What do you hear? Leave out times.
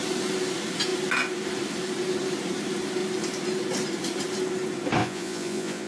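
Shredded fuzzy melon being stir-fried with chopsticks in a pan.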